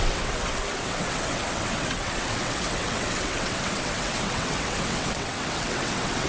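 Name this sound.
waterfall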